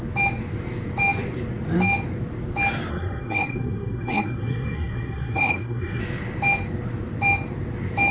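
Pulse oximeter beeping with each heartbeat: a short, evenly spaced tone a little faster than once a second, marking a pulse of roughly 75 beats a minute.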